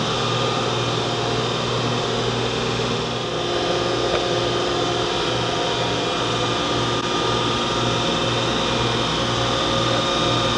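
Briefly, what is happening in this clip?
Woodshop machinery, a planer-molder with its dust collector, running steadily with a continuous whirring hum.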